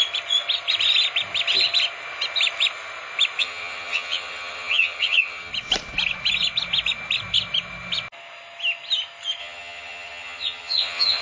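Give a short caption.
A crowd of chicks peeping, many short high chirps overlapping without pause.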